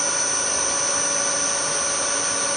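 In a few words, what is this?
milling machine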